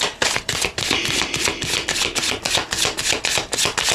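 A deck of tarot cards being shuffled by hand: a quick, continuous run of soft card slaps and flicks.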